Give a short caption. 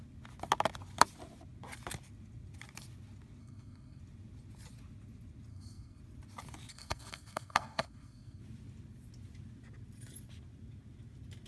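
Retail blister package, a card box with a clear plastic window, handled and turned over by hand.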